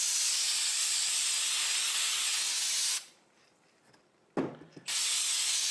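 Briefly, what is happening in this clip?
Aerosol can of WD-40 Specialist long-term corrosion inhibitor spraying onto a motorcycle carburetor in three long hissing bursts. Between the first two bursts there is a run of clicks and knocks as the metal carburetor parts are moved, and there are a couple of single knocks before the last burst.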